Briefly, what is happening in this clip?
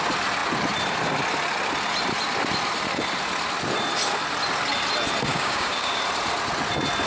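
Subaru Forester driving over a rutted dirt and mud track, heard from a camera mounted outside the car.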